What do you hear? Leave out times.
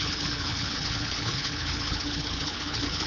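Diesel tractor engine running steadily as it drives a front-mounted Sardar reaper binder cutting and binding wheat.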